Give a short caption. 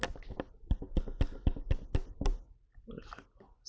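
Handheld camera being handled.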